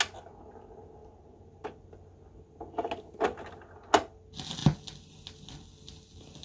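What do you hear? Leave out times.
Turntable tonearm being brought over a spinning 45 rpm single and cued down: a few sharp clicks and knocks from the arm and cueing mechanism.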